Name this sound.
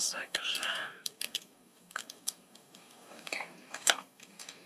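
mouth sounds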